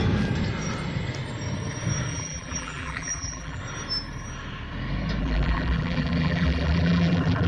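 Recycling truck engine running at a distance, growing louder and steadier about halfway through as it works along the street, with a short hiss near the end.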